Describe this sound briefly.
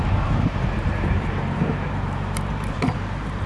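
Stunt scooter wheels rolling on a concrete skatepark surface with a steady rumble, with a few sharp clacks of the deck and wheels hitting the concrete.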